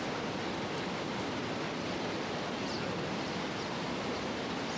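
A steady rushing noise that holds an even level throughout, with a few faint, short high chirps about three seconds in.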